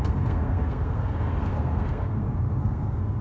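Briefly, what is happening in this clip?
Car driving on a winter road, heard from inside the cabin: a steady low rumble of engine and tyre noise, with a few brief clicks.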